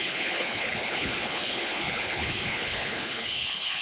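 Angle grinder with a cutting disc running against steel: a loud, steady, hissing grind, with a high steady whine joining it near the end as the disc bites. It is cutting the protective sleeve off a removed truck shock absorber so the size of its rod can be seen.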